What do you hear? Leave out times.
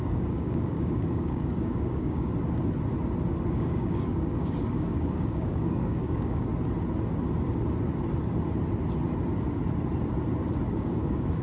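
Steady cabin noise inside a Boeing 737 MAX 8 in flight: a constant low rush of airflow and CFM LEAP-1B engine noise, with a faint steady whine above it.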